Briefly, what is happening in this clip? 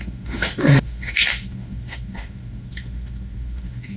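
Shellfish being eaten by hand: crab and lobster shells cracked and torn open and the meat bitten and chewed. Irregular sharp cracks and crunches.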